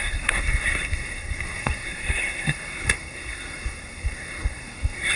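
Rider's heartbeat picked up by the camera: fast, regular low thumps about two and a half times a second, quickened by the exertion of riding. A few sharp clicks stand out over it.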